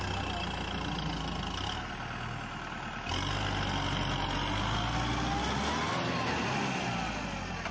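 Kubota M6040 tractor's diesel engine revving hard under load as the bogged tractor tries to drive out of deep mud. It gets louder about three seconds in, climbs in pitch to a peak a little past halfway, then eases off.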